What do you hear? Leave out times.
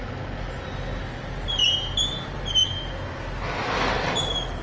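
Canadian Pacific double-stack intermodal container train rolling past: a steady rumble of wheels on rail.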